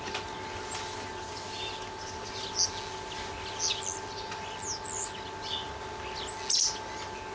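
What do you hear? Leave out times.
Small garden songbirds calling.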